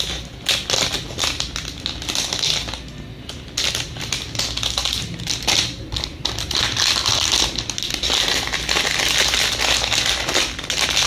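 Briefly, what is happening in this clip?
Clear plastic jewellery packaging crinkling as it is handled, in irregular bursts of rustling and crackling.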